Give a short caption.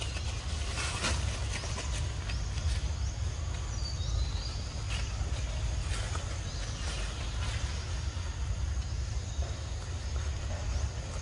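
Steady low rumble with scattered rustles and cracks of leaves and twigs as macaques clamber through undergrowth, and a few faint short chirps.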